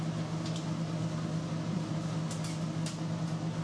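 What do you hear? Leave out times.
Steady mechanical hum of kitchen machinery such as a ventilation fan or refrigeration unit, low-pitched and unchanging, with faint scattered clicks over it.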